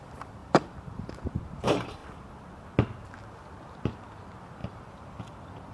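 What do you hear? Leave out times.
A basketball after a shot.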